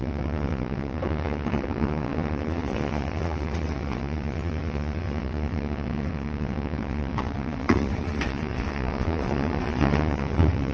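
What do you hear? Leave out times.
Volvo crawler excavator's diesel engine running steadily under working load as it digs and swings.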